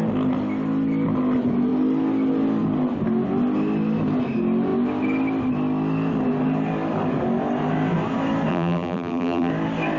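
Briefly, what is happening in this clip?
Holden Commodore engine held at high revs during a burnout, the note wavering up and down as the rear tyres spin.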